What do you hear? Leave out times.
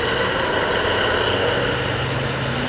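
Heavy mining machinery working together: the loading shovel's motors and the diesel haul truck and front-end loader running in a steady din, with whines that rise and fall as the machines swing and move.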